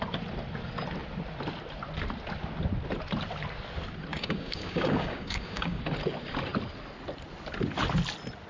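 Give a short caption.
Small waves lapping and slapping against a bass boat's hull, with scattered knocks, under a low rumble of wind on the microphone.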